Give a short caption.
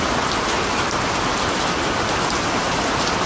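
Steady rain falling, an even hiss with scattered sharper ticks of single drops.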